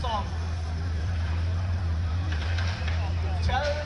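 A man speaking over a loudspeaker, pausing between phrases, with a short phrase just after the start and another near the end, over a steady low rumble.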